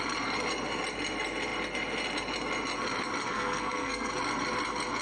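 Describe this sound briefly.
Elgi Ultra wet grinder's motor running steadily with its steel drum empty. It is powered at 220 V through a step-up transformer from US 110 V mains, and running normally on it.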